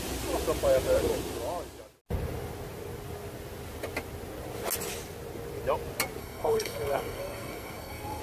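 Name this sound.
golf club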